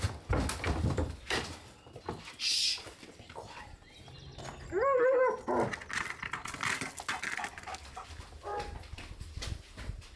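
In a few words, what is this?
dog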